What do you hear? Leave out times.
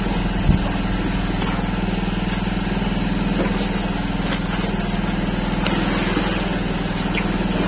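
Small engine running steadily with an even hum.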